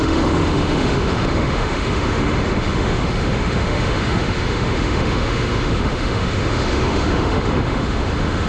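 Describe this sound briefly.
A motor vehicle under way: steady engine and road noise, even and unbroken throughout, with a low hum underneath.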